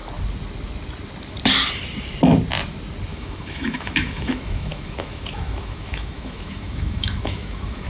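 A drinking glass set down on a table with a sharp knock just before two and a half seconds in, the loudest sound, shortly after a brief breathy hiss. Afterwards there are a few faint clicks as wooden chopsticks are picked up and handled.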